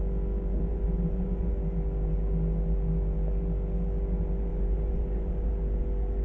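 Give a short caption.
Steady background hum with a few faint unchanging tones, with no clear sound from the kitten's play with the ribbon.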